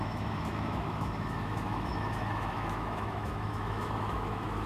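Erickson S-64 Air-Crane heavy-lift helicopter in flight: steady engine and rotor noise with a low hum, a thin high whine and a faint rapid ticking about four times a second.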